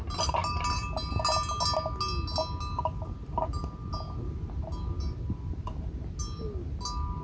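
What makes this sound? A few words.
animal bell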